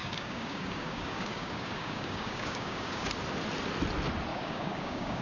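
Steady rushing of flowing water, with a few faint clicks over it.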